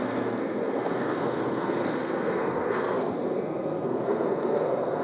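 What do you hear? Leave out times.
Jet engine noise from four Blue Angels F/A-18 Hornets passing overhead in diamond formation.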